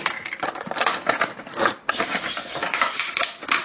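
Stiff clear plastic blister packaging crinkling and clicking as a toy figure and its parts are pulled free of it, with a longer scraping rustle about two seconds in.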